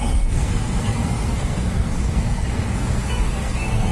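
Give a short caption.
Steady low rumble of a car in motion: road and engine noise.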